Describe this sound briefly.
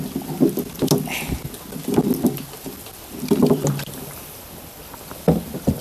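Handling noises in a small wooden boat: scattered knocks and scrapes against the hull.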